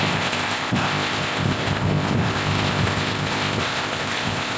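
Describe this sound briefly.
Heavy rain hitting a car's roof and windshield, heard from inside the cabin, over a low steady hum.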